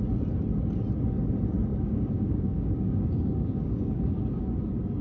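Cabin noise of an Airbus A321neo rolling out on the runway just after landing: a steady low rumble of engines and wheels, easing off slightly near the end as the jet slows.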